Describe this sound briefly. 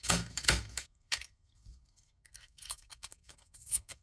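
Two bursts of sharp, rapid clicks, typical of a staple gun fixing upholstery fabric to the pram's wooden base. Later, a rustling hiss of scissors cutting through thick upholstery foam.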